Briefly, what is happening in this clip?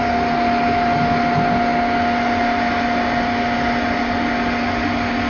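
Steady whir of the cooling fans on two powered but idle Ender 3 V2 3D printers, with a constant hum under it.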